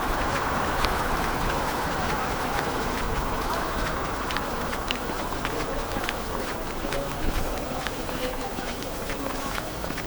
Rijeka, Croatia, Sub-zero SOund Walking - Sub-zero SOund Walking
January 2017